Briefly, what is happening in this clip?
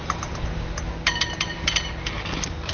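Metal halyard fittings clinking against a metal flagpole as a flag is clipped on for hoisting.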